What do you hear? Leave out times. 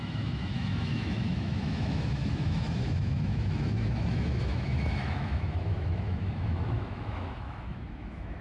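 Jet airliner engines: an easyJet Airbus A320's engines on departure, a loud rumble with a whine falling in pitch.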